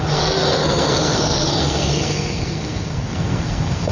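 A faint, slow breath in, a soft hiss that fades out about two seconds in. It is the deliberate inhale of a yoga cat-cow stretch, drawn as the back arches.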